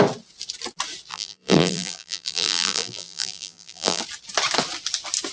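Papers and a file folder rustling as files are taken from a wooden cabinet, with two louder knocks about one and a half and two and a half seconds in.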